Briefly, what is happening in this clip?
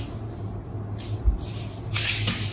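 Large dressmaking scissors cutting through a cotton sheet: an irregular run of crisp snips, with the cloth rustling as it is handled.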